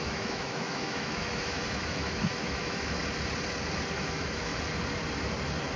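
Pacific National NR-class diesel-electric locomotives idling, a steady engine hum, with one brief knock about two and a half seconds in.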